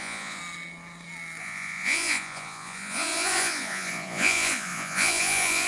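Axial .32 nitro engine of an RC monster truck, running steady and then blipped through four throttle bursts, its pitch swinging up and back down with each, the last burst held for over a second.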